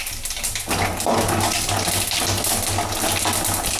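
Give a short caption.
Mustard seeds, cumin, urad dal and black peppercorns crackling and popping in hot ghee in a metal kadai during the tempering: rapid sharp pops.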